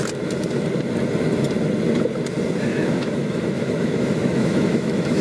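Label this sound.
vehicle engine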